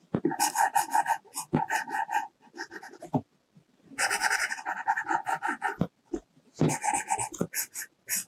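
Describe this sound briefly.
A stylus scratching and tapping on an iPad Pro's glass screen in quick, short drawing strokes, coming in runs separated by brief pauses.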